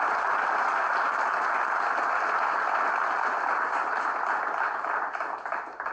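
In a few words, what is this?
applause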